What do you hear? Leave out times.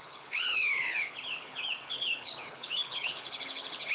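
Common buzzard (Buteo buteo) mewing in flight.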